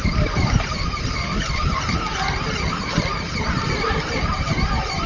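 Low, uneven rumble of wind and handling noise on a chest-worn camera's microphone, with a faint hiss above it.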